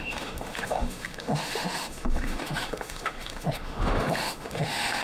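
Italian greyhound eating wet dog food fast from a stainless steel bowl: irregular wet chewing and licking smacks, with two louder sudden noises about two and four seconds in.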